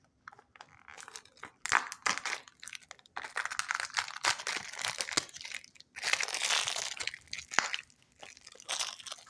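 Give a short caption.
Thin plastic toy packet from a Kinder Joy egg crinkling and tearing as it is handled and ripped open, a dense crackle. A few sharp clicks come before the crinkling starts.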